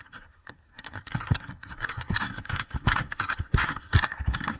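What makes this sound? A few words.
knocks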